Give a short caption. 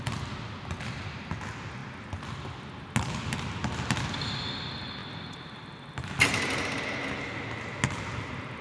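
A basketball being dribbled on a hardwood court in a large, empty arena hall: a run of sharp bounces at an uneven pace.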